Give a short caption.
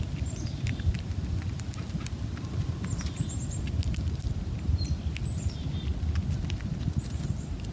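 A grey squirrel eating bird seed close to the microphone: many sharp little clicks and cracks as it picks and chews the seeds. Short, high chirps of small birds come now and then in the background.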